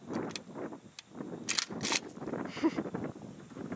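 Wind buffeting the microphone, with a few sharp clicks, two of them close together about halfway through.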